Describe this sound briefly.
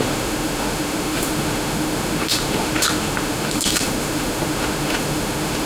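A person chewing a soft bite of vegan tamagoyaki (rolled omelette made from silken tofu and chickpea flour), with a few short, faint wet mouth clicks scattered through. A faint steady hum underneath.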